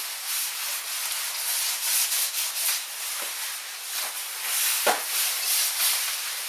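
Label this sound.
dress fabric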